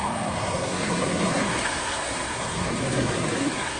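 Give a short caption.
Off-road 4x4's engine running and revving in a deep mud hole, growing steadily louder.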